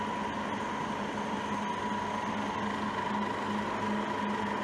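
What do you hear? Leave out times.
The powered-up WMW Heckert FQW 400 T NC CNC milling machine running: a steady electric machine hum with a high, even whine over it and no change in speed.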